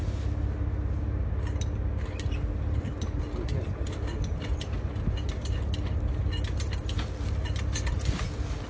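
Irregular crackling and clicking of dry leaves and twigs as a raccoon with its head stuck in a hole under a log struggles on the leaf litter. A steady low rumble runs underneath.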